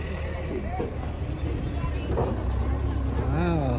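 Low, steady engine drone from the vehicle towing a hayride wagon, with people chatting on the wagon.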